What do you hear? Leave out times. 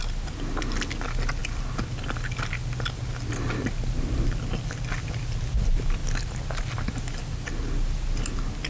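Chewing gum chewed slowly, close to the microphone, with soft repeated chomps and small wet mouth clicks.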